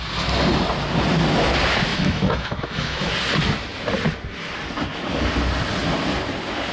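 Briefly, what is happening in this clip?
Heavy breathing close to the microphone, mixed with scraping and rustling of clothing and gear against rock as a caver squeezes through a tight passage.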